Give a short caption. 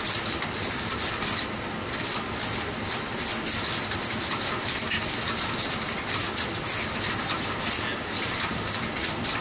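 Battery-powered moving-wand cat toy running under its fabric cover: a continuous light rattling and scratching, a dense stream of small quick clicks.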